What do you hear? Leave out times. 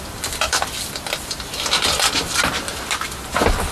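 Masking tape pulled off its roll and wrapped round a bundle of wooden coffee stirrers, with sharp rips and clicks.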